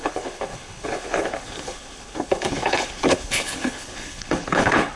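Hard plastic carrying case of a Foxwell BT705 battery tester being opened and the tester with its clamp cables taken out: scattered clicks, knocks and rattles, with a louder knock near the end.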